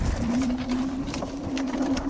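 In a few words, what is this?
electric scooter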